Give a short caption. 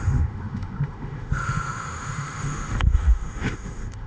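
Scuba diver breathing through a regulator, heard underwater through a GoPro dive housing.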